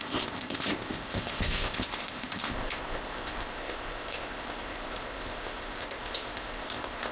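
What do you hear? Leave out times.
Firewood crackling and popping in a small wood-burning camp stove.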